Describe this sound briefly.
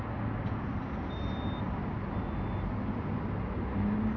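Car driving: steady road and engine noise.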